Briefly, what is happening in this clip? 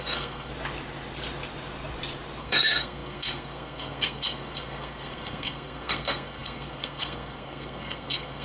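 Metal spoon and chopsticks clinking and knocking against bowls and dishes during a meal: scattered short clicks.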